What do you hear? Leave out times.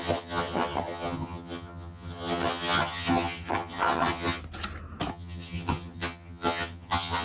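Hands handling a cardboard box and its foam insert, pulling cables out and unwinding a coiled charging cable: irregular rustling, scraping and small clicks.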